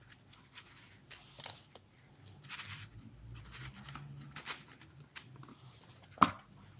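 Handling noises of a black bead necklace being moved about: light rustling and scattered small clicks, with one sharp click about two-thirds of the way through.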